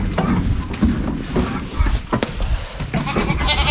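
Boer goats bleating, with one high bleat near the end, among scattered knocks.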